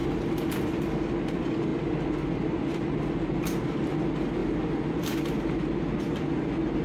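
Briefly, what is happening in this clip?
A steady low rumble, with a few brief crackles as sprigs of fresh epazote are snapped and stripped by hand.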